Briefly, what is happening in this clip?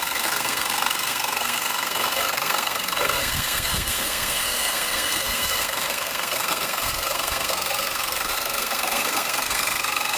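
Corded Bosch jigsaw running steadily, its reciprocating blade sawing through a plastic OEM fender flare on a Jeep Wrangler JK.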